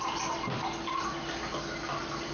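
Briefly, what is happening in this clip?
Water poured from a jug into a drinking glass, a splashing, gurgling pour whose pitch rises in short steps as the glass fills.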